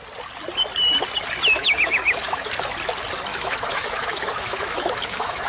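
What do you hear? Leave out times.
Water trickling.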